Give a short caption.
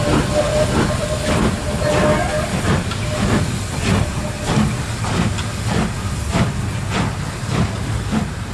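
A pair of double-heading 4-6-0 steam locomotives, one of them The Lancashire Fusilier, chuffing as they pull away.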